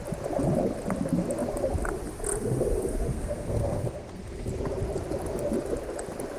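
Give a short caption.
Muffled underwater rumble and sloshing of shallow sea surge over rocks, heard with the microphone underwater, with scattered faint ticks and clicks.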